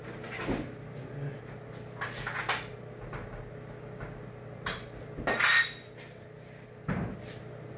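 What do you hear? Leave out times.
Scattered knocks and clunks of a toilet partition panel being handled and set into place.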